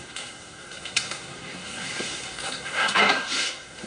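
Light clinks and taps of plates and tableware on a table, a few separate clicks, with a louder noisy sound lasting about half a second about three seconds in.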